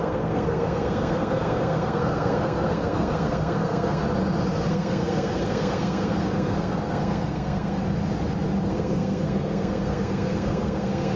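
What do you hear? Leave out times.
Boeing 737-800 jet engines running steadily, a low hum with a whine over it, amid the hiss of heavy rain.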